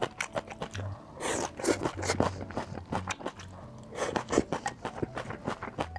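Close-miked eating: wooden chopsticks scraping and clicking against a glass bowl of rice, then chewing a mouthful of rice and stir-fried water spinach, in many short clicks and crunches.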